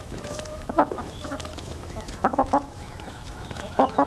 Chickens Chatting, Bredenbury, Herefordshire, UK - On The Farm
Recorded inside the chicken coop while the birds wander about pecking food and socialising. I used 2x Sennheiser MKH 8020s and a Mix Pre 6 II .
England, United Kingdom, 6 April 2019